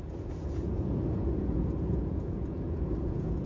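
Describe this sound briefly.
Steady low rumble of a car driving on the road, engine and tyre noise with no distinct events.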